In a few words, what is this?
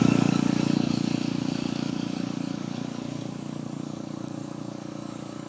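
vehicle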